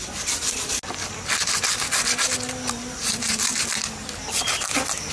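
Small whole fish being scraped against a rough stone to strip their scales: several bursts of quick rasping strokes.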